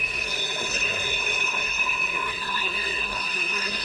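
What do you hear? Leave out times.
Wheels of loaded coal gondola cars squealing as the train rolls across a steel deck girder bridge: several steady high tones at once over a low rumble.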